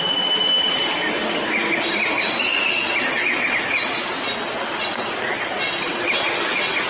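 Outdoor forest ambience: birds calling, with a high held whistle near the start and then clusters of quick repeated chirps, over a steady background hiss.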